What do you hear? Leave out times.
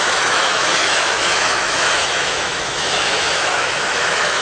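A steady rushing noise.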